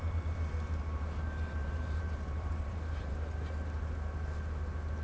Ponta delgada, Azores-Portugal, marina sounds
Ponta Delgada, Azores, marina, waves, water, boats, creaking sounds
30 October